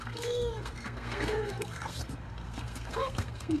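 Water splashing and trickling in an inflatable kiddie pool, with a sharp click about three and a half seconds in.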